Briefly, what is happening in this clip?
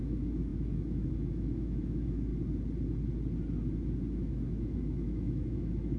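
Steady low rumble inside the cabin of a Boeing 737-800: its two CFM56-7B turbofan engines and the airflow over the fuselage.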